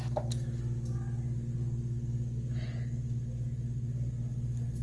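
Steady low electrical or ventilation hum in the room, with a few faint small clicks and rustles of handling.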